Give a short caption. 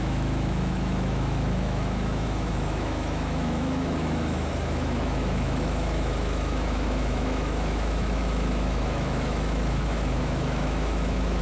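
Gasoline-engined walk-behind diamond floor grinder running steadily and loudly, its small engine droning while the spinning diamond heads grind epoxy off a concrete floor.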